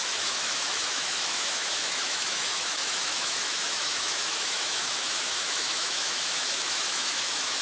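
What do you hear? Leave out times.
Waterfall and mountain stream rushing over rocks.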